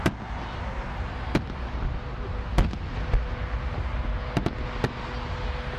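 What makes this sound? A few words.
fireworks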